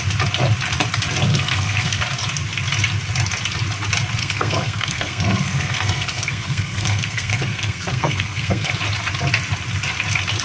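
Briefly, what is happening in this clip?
Dried anchovies and egg deep-frying in hot oil in a wok, sizzling steadily, with scattered ticks and scrapes as a wooden spatula stirs them.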